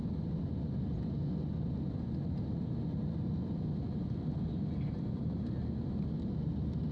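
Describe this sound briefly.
Airbus A320 cabin noise during the climb after takeoff: a loud, steady low rumble of the engines and rushing air, heard from inside the cabin.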